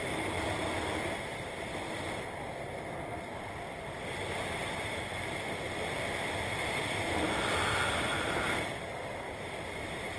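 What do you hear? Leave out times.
Wind rushing over a skydiver's helmet camera during parachute canopy flight.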